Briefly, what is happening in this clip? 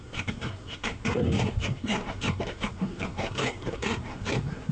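Blackboard eraser wiping chalk off a blackboard: faint, repeated rubbing strokes.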